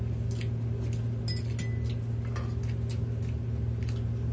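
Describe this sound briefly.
Spoon and dishes clinking lightly now and then during a meal of soup, over a steady low hum.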